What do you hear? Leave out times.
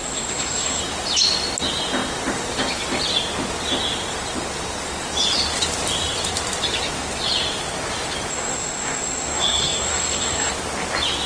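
Sparrows chirping: short, scattered high chirps throughout.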